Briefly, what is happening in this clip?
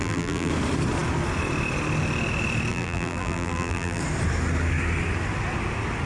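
City road traffic.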